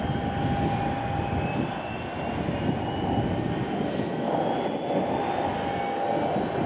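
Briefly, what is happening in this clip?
Pilatus PC-12 single-engine turboprop on approach with its gear down.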